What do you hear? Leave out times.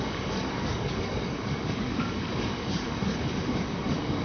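Freight train of loaded covered hopper wagons rolling past, a continuous rumble with wheels clattering over rail joints.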